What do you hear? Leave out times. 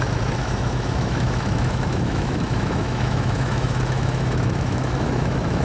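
Motor vehicle engine running at low speed while driving, a steady low hum with road and wind noise over it.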